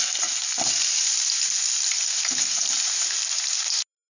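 Sliced onions dropped by hand into hot oil already tempered with cumin, mustard seeds and dried red chillies, sizzling with scattered crackles. The sound cuts off suddenly near the end.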